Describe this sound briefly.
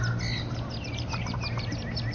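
Hooded merganser hen calling to her brood in repeated rapid clucking trains, with thin peeping from the ducklings.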